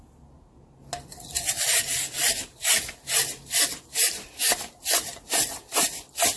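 Wire tube brush scrubbing back and forth inside the metal tube of a 1972 Honda CL70's twist-throttle grip, scouring rust from the bore. The scraping starts about half a second in and goes on in even strokes, about two a second.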